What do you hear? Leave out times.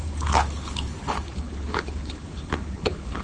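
Dry chunks of Turkistan white clay crunching and clicking.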